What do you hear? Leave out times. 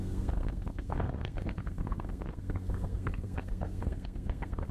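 Motorboat engine running steadily under way, a low even hum, with wind buffeting the microphone throughout.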